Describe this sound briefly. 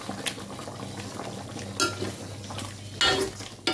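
A spatula stirring chicken wings in gravy in an iron wok.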